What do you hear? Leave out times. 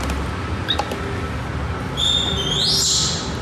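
Scattered small clicks and taps.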